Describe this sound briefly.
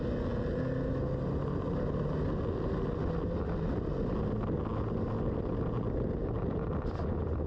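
Engine of a stripped-out banger racing car heard from inside its cabin, revving up as it accelerates, holding a steady pitch under load.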